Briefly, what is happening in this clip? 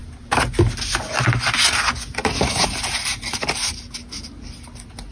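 Sheets of patterned paper and cardstock being handled and slid about on a cutting mat.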